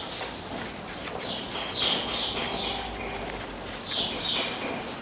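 Small birds chirping: short high calls repeating every second or so, some in quick pairs. Faint clicks sound underneath.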